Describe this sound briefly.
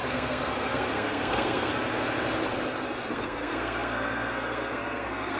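Volvo B9R's diesel engine heard from inside the bus as it pulls away.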